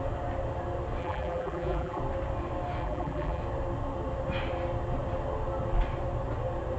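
Steady low mechanical hum of a machine running, with a few faint clicks and a single dull thump about five and a half seconds in.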